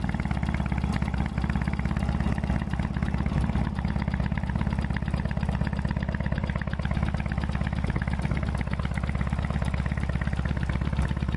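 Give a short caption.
Yamaha XS650 bobber's 650 cc parallel-twin engine running just after being kick-started.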